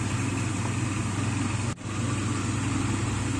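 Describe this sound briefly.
Steady low mechanical hum, like a small motor running.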